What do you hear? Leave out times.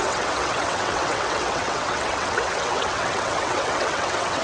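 Shallow stream running over a stony, pebbly bed, a steady babble of water.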